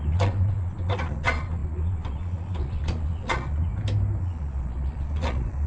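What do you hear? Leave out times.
Hand tools and metal parts clinking now and then during mower starter work.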